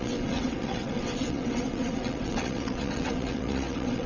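Felt-tip marker writing on paper: a run of short, faint scratchy strokes as words are written by hand.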